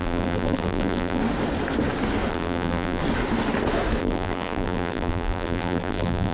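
Mountain bike riding fast down a rocky, rooty dirt trail: a steady rumble of tyres and wind on the microphone, with sharp knocks and clatter from the bike as the wheels strike rocks and roots, the loudest about five seconds in.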